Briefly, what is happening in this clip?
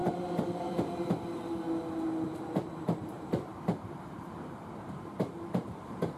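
Electric multiple-unit passenger train running over the junction pointwork, its wheels clacking over the rail joints and crossings, often in pairs.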